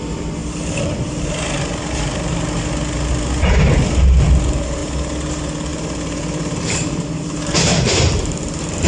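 Steady hum of an industrial sewing machine's motor running while the machine is idle. Louder rustling of fabric being shifted on the table breaks through about three and a half seconds in and twice near the end.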